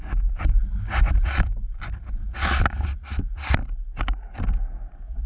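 Choppy, churned-up seawater splashing and slapping irregularly against a plastic sit-on-top kayak and its paddle, with wind rumbling on the microphone.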